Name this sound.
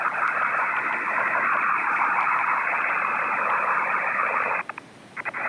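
hiss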